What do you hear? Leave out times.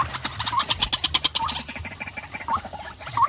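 White-breasted waterhens calling.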